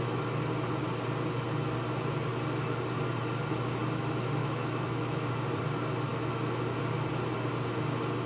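Steady low drone with an even hiss above it, like a running ventilation fan; it does not change.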